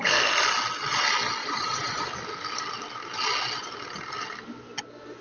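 Siruba 747 overlock sewing machine running as it stitches fabric: a fast mechanical whirr with a steady whine, starting just after the beginning and stopping about a second before the end, followed by a short click. It is an old model and somewhat noisy, being test-run after its broken rear feed dog holder was replaced.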